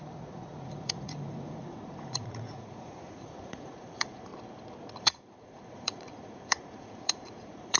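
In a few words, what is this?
pipe cutter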